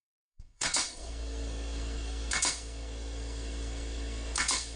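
16-gauge pneumatic brad nailer firing three times, about two seconds apart, each shot a sharp double crack as it drives a brad into a pine board. A steady low machine hum comes in after the first shot and runs under the rest.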